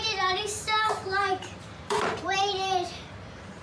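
A young child's high-pitched voice in short vocal phrases with no clear words, interrupted about two seconds in by one sharp smack, the loudest sound.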